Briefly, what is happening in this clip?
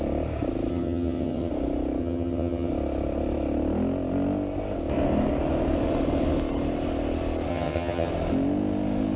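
Honda 350X ATV's single-cylinder four-stroke engine running under throttle, its pitch rising and falling several times as the throttle is opened and eased off.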